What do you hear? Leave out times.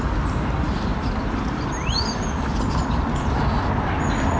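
Birds chirping now and then over a steady low background rumble.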